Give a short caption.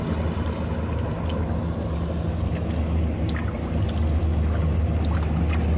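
Steady low engine hum of a boat motor idling in the harbour, growing slightly louder, with a few faint light splashes of small fish jumping at the surface.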